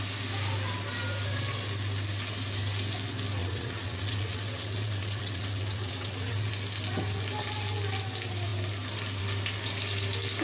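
Sliced onions sizzling in hot oil in a metal pot, the first stage of frying them to a light golden brown. Near the end a spatula stirs and scrapes them, adding small clicks over the steady sizzle.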